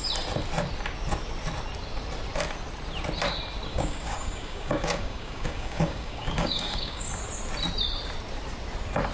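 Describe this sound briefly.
A knife chopping Toffifee candies (caramel, hazelnut and chocolate) on a wooden cutting board, the blade pressed down with both hands in repeated sharp chops.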